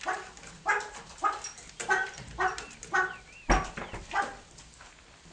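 An animal calling in a steady series of short, pitched calls, about one every half second, which stop near the end. There is a sharp knock about three and a half seconds in.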